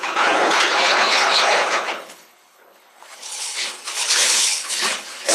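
A large sliding sheet-metal barn door rolling open along its track for about two seconds, then a run of metallic clanks and rattles as things are handled.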